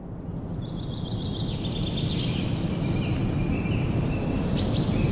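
Birds chirping and calling over a steady low rumbling background noise, fading in from silence over the first couple of seconds.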